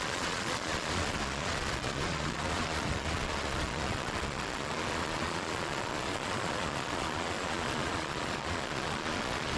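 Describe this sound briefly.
Fast, shallow mountain stream rushing over stones: a steady, even rush.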